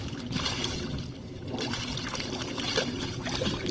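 Water splashing and sloshing as a hooked pike thrashes in the shallows at the bank's edge, in two bouts, the second longer.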